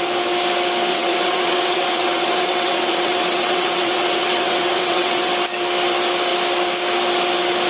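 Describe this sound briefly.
Sliding table saw running at speed with a steady hum over a constant hiss, as a small wood block is fed through the spinning blade on the sliding carriage.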